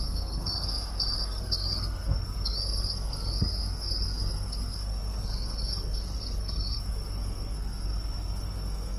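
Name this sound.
swift chick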